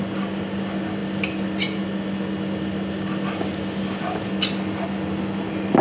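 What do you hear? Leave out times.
Kitchen knife tapping now and then through thin egg omelette onto a plastic cutting board, with metal clinks from the spoon holding the omelette.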